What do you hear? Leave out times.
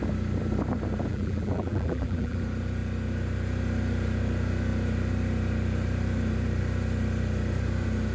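Engine of the vehicle carrying the recorder running steadily at a constant pitch while driving.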